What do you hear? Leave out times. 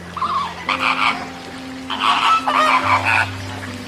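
A flock of flamingos honking: about a dozen short, goose-like calls in overlapping clusters, several close together at times.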